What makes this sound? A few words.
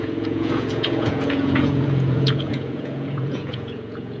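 engine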